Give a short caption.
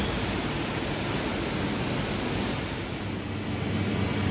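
Forklift engine running under a loud, steady rushing noise, with a faint low hum beneath it.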